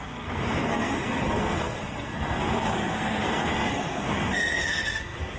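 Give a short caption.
Tobu 50050 series electric train passing close by, its wheels clattering over the rails in repeated swells.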